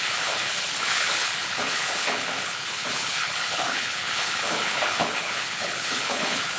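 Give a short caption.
Brinjal and carrots frying in a hot oiled kadai.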